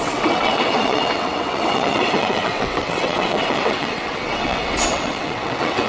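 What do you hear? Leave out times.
A container freight train's flat wagons rolling past close by: a steady rumble of wheels on rail with clicking over the rail joints.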